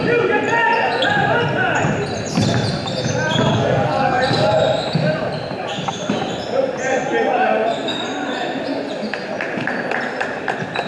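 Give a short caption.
Basketball game sounds in an echoing gym: a ball bouncing on the hardwood floor, sneakers squeaking and players' and spectators' voices calling out.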